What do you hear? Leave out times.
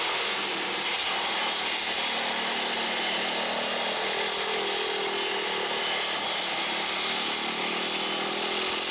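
A Boeing 747-400's General Electric CF6 turbofan engines running as the jet moves slowly along the ground: loud, steady jet noise with high-pitched whining tones on top.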